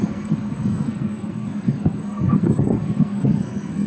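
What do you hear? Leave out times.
Electric motor and propeller of a small foam Yak-54 RC aerobatic plane buzzing steadily as it hovers nose-up low over the grass.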